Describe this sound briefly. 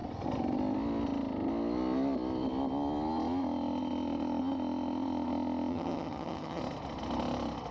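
Motorcycle engine running continuously while riding, its pitch rising and falling as the throttle is opened and closed.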